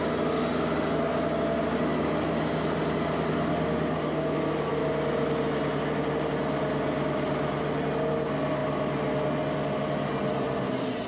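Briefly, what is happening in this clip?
Heavy truck's diesel engine running steadily while hauling a loaded dump trailer of chopped corn, with a faint high whine that slowly falls in pitch.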